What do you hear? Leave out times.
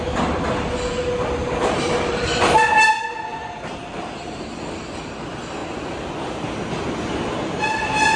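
An R188 subway train pulling into an underground station.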